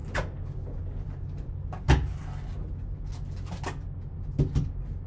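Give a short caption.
Gloved hands opening a Panini Obsidian football card box and its foil pack: scattered clicks and knocks of cardboard and plastic.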